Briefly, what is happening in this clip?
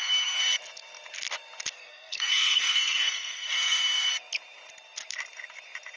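Benchtop metal lathe running while boring a 6 mm hole through an aluminium cylinder: a steady high whine with rapid even ticking.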